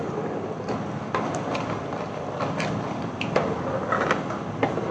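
Metal ladle stirring thick soup in a nonstick frying pan, knocking and scraping against the pan at irregular moments over a steady low hiss.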